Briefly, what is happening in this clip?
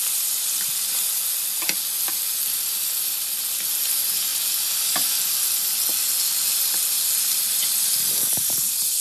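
Marinated rohu fish steaks sizzling as they shallow-fry in hot oil in a nonstick pan, with scattered spits and pops.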